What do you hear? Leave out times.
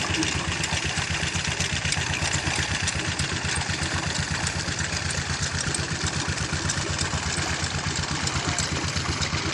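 An engine running steadily at idle-like speed, with an even low chugging pulse throughout.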